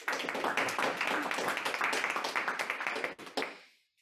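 Audience applauding, a run of many claps lasting about three and a half seconds before it fades out.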